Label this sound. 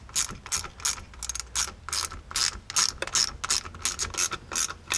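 ratchet wrench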